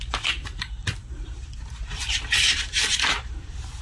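Pages of a hardcover picture book being turned and the book handled: a few light clicks and taps in the first second, then a papery rustle about two seconds in that ends with a sharp tap.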